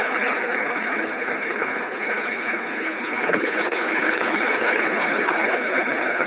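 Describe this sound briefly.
Steady drone of a moving car heard from inside the cabin: engine and road noise.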